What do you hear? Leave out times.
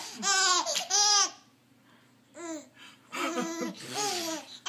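Baby laughing hard in repeated high-pitched bouts of giggles, each bout a string of quick breathy peals.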